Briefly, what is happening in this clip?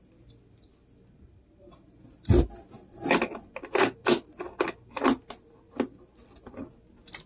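Small screwdriver clicking and scraping against a bolt and metal bracket in many quick, light metallic clicks.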